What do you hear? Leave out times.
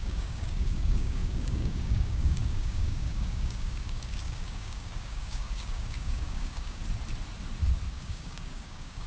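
Steady rain hissing.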